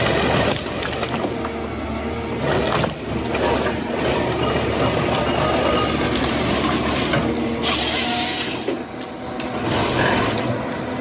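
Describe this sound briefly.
John Deere 1270G forestry harvester's diesel engine running under load with its hydraulics working, while the harvester head fells and processes a pine. Several bursts of cracking wood and saw cutting break over the steady machine sound.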